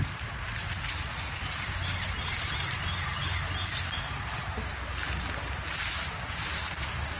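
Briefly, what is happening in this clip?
Footsteps swishing through grass and leaf litter on a woodland path, while a bird calls a few times in short series of evenly repeated high notes.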